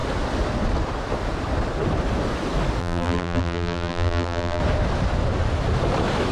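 Wind buffeting the microphone over the rush of water along the hulls of a Nacra F18 catamaran sailing fast, at about 30 km/h. A steady, unbroken noise, heaviest in the low rumble.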